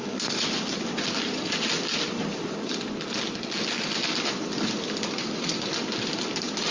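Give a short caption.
Plastic zip-top bag crinkling irregularly as it is rubbed and kneaded by hand from the outside, mixing the cornstarch slurry inside.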